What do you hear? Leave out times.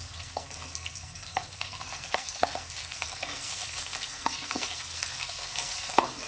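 Hilsa fish pieces sizzling as they fry in hot mustard oil in a nonstick kadai.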